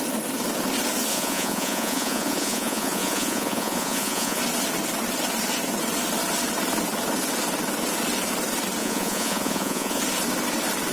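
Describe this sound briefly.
Eurocopter EC130 B4 helicopter running at close range, its turboshaft engine, main rotor and Fenestron tail rotor making a loud, steady noise with a thin high whine held throughout.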